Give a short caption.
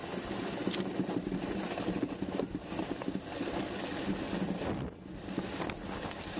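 Runners of a DN ice yacht skating fast over clear lake ice: a steady low hum over a continuous hiss, mixed with wind on the microphone.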